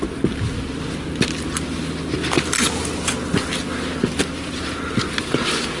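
Footsteps of a hiker climbing a steep, rocky mountain path: irregular crunches and knocks, one or two a second.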